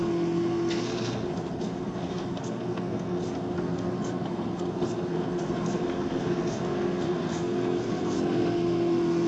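Cellulose insulation blowing machine running steadily, blowing insulation out through its hose in a spraying stream, with a light regular ticking over the drone.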